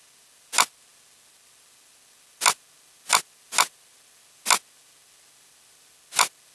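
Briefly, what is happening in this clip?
Computer mouse clicking: twelve short, sharp clicks at uneven intervals, a couple of them in quick pairs, with near silence between.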